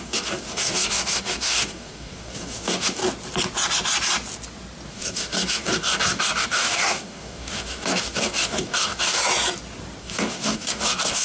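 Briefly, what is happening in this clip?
Chef's knife slicing thin raw beef on a cutting board.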